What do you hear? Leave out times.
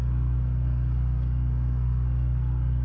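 A steady low machine hum, unchanging in pitch and level.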